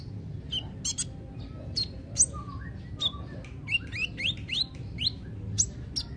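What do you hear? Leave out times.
Male purple-throated sunbird (kolibri ninja) singing.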